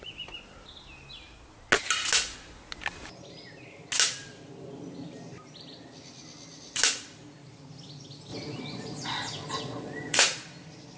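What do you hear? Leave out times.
Spring-powered BSA Lightning XL SE air rifle with a built-in silencer firing pellets.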